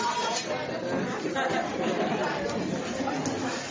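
Several people talking at once in a room: a steady hubbub of mixed chatter with no single voice standing out.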